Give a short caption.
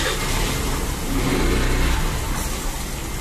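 Egg and chopped vegetables frying in an aluminium kadai on a gas stove.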